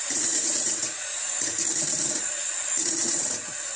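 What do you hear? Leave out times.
Electric hand mixer running steadily, its beaters whipping cream-cheese cheesecake batter in a glass bowl.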